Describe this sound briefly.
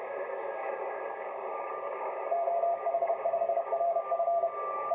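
Morse code (CW) signals heard through the receiver of a Yaesu FT-950 HF transceiver tuned to 28.035 MHz on the 10-metre band, over steady band hiss. Several signals sound at different pitches.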